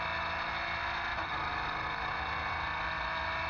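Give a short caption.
Race car engine under load, heard from inside the open cockpit. Its pitch climbs again and again as the car accelerates, with brief breaks a few times.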